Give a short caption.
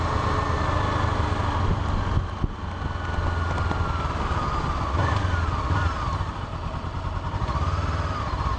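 Honda CBR500R's 471 cc parallel-twin engine running while riding, heard from the tank, its pitch rising and falling several times with the throttle, over steady wind and road noise.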